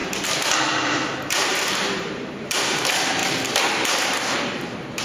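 Timber load-bearing walls straining in a racking-test rig: a series of sudden cracks and knocks from the wood and its joints, each one trailing off over about a second.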